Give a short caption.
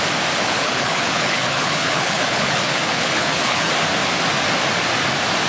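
Albion Falls, a stepped cascade waterfall, rushing steadily: a dense, even hiss of water spilling over the rock ledges.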